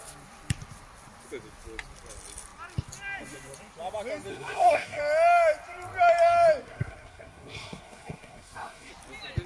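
Shouts of football players carrying across the grass pitch, loudest in the middle, with a few sharp thuds of the ball being kicked scattered through.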